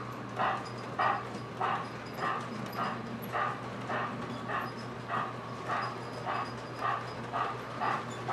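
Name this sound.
model train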